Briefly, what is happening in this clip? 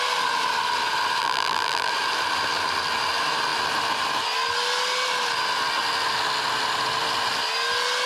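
Yardworks 2.5 hp corded electric chainsaw starting up and cutting through small logs: a loud, steady electric motor whine whose pitch dips and recovers a few times as the chain bites into the wood.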